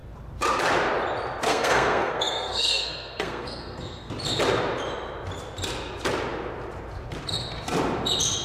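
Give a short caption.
Squash rally.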